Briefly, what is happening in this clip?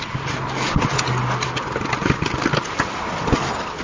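Scattered taps and knocks of white board strips being handled on a wooden workbench.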